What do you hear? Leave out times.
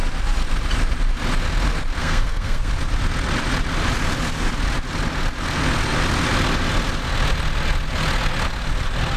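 Diesel tractor engines running steadily, a continuous low rumble.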